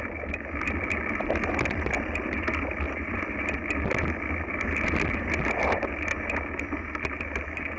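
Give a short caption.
Mountain bike ridden along a bumpy dirt trail, picked up through a handlebar-mounted camera: a steady rumble of tyres and frame vibration with frequent rattles and knocks as the bike goes over bumps.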